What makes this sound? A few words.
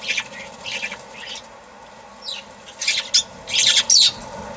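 starling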